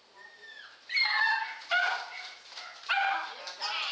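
A dog vocalizing: a short, faint falling whine about half a second in, then three loud, high-pitched barks, a little after one second, at about two seconds and at about three seconds.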